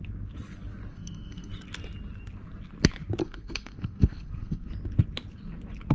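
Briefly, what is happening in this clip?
Cats eating dry kibble: irregular crisp crunches and clicks of chewing, in little bursts.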